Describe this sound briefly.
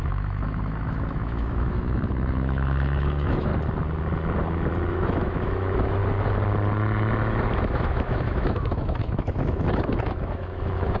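Toyota Landcruiser 79 Series ute driving along a road, heard from inside the cab: steady engine drone over tyre and road noise.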